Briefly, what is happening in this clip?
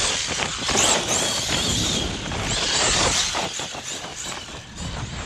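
Arrma Kraton EXB 1/8-scale RC monster truck driving hard on dirt.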